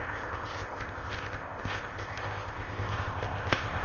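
Hiker's footsteps on a dirt forest trail, with one sharp click near the end.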